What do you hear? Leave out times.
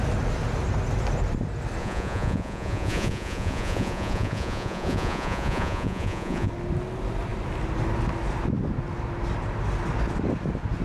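Freight train cars rolling over an elevated railway bridge: a steady low rumble of wheels on rail with occasional sharp clanks, and wind buffeting the microphone.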